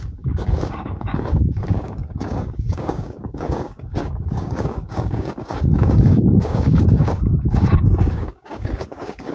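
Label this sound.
footsteps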